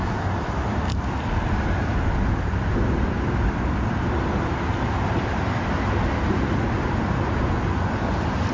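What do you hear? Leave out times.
Small boat's motor running steadily while the boat is underway.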